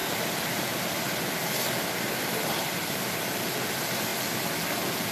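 Steady whooshing background noise of a running fan.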